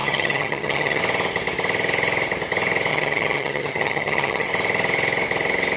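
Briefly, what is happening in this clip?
Small engine of a homemade 4x4 mini rock crawler running steadily right after being started, with its drivetrain turning the wheels while the machine is raised on supports.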